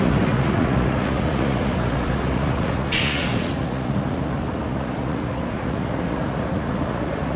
BG SaSc Truck Trailer Passes Speed Pass Passing Berlin
Truck Trailer Passes Speed Pass Passing Berlin.
Berlin, Pass, Passes, Passing, Speed, Trailer, Truck